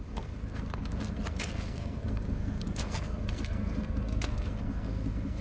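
Scattered clicks and crackles of a wet fine-mesh fishing net and mud being handled as fish are picked out, over a steady low rumble.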